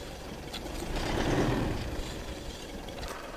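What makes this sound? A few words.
pickup truck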